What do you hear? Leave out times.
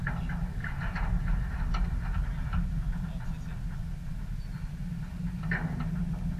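Low, steady rumble of wind on the microphone, over faint, scattered short sounds from distant players on the pitch.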